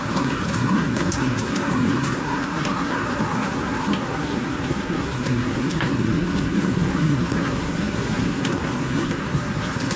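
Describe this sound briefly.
Steady light rain, with drops pattering and dripping onto wet ground and puddles.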